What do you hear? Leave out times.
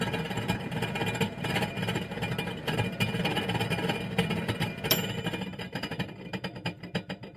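Microwave oven running: a steady hum and whir with a grainy rattle.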